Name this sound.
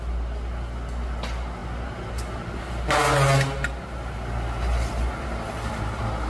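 vehicle engine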